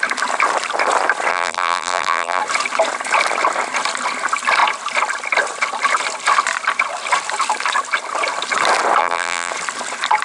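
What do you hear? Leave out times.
River water splashing and gurgling against the bow of a wooden kayak as it is paddled across choppy water: a dense, steady patter of small splashes that swells louder at times.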